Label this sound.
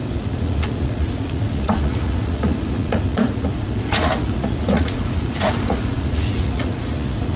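handling noise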